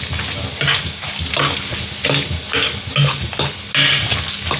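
A fork stirring a wet yogurt, spring onion and chilli mixture in a bowl, with short clicks and scrapes as the fork knocks the bowl, about two a second.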